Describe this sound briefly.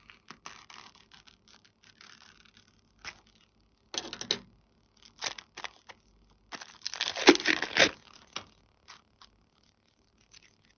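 Slime squeezed and stretched by hand.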